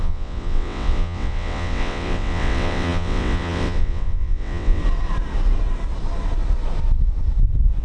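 Wind buffeting the microphone with a heavy low rumble, while a broad rushing noise swells for a few seconds and fades again, like a jet or vehicle passing by.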